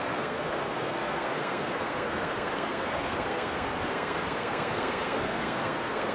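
Creek water rushing steadily beneath fallen logs, a continuous even rush.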